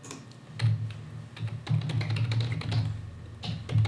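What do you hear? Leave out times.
Computer keyboard typing, the keys clicking faintly in short irregular runs.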